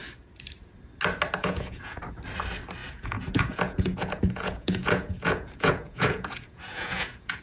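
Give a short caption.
Irregular small metallic clicks and taps of a precision screwdriver working the screws out of a laptop's display hinges, with a few louder knocks from handling the laptop on the table.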